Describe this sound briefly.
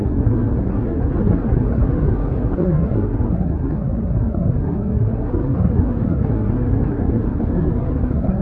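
Airflow rushing over the onboard keychain camera's microphone on a Parkzone Radian electric RC glider in flight: a steady, low rushing noise with no clear tone in it.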